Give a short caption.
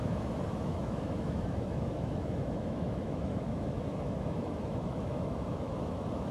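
Atlantic surf breaking and washing up a sandy beach: a steady rushing wash of waves.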